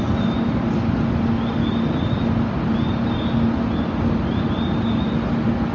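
Railway platform ambience: a steady low hum over a wash of noise, with short high chirps coming in small groups every second or so.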